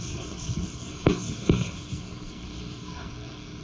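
Chalk on a blackboard: two sharp taps a little under half a second apart, about one and a half seconds in, against faint room tone.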